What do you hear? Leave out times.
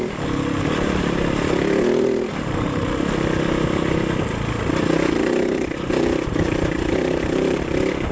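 KOVE 450 Rally's single-cylinder engine running on the move on a dirt track, its revs repeatedly rising and falling with the throttle.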